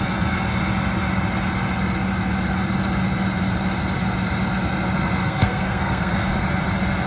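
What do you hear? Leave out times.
John Deere 9770 combine and a John Deere tractor pulling a grain cart, their diesel engines running together in a steady drone with a strong low hum.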